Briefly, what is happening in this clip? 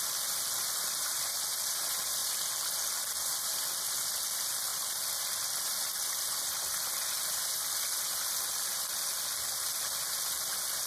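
Chicken pieces deep-frying in a wok of hot oil: the steady, dense sizzle of oil bubbling around the pieces.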